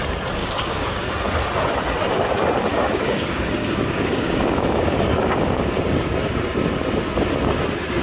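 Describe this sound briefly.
Kubota tractor's diesel engine running under load while plowing, with a constant metallic clatter and rattle.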